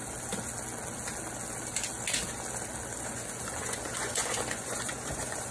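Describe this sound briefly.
Caramel sauce and apple slices bubbling in a stainless steel pot on a gas burner: a steady low sizzle with a few scattered pops.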